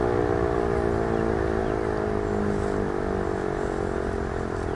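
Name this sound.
warning siren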